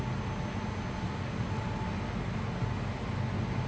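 Steady indoor background hum, low and even, with a faint high steady tone running through it; no distinct sound events.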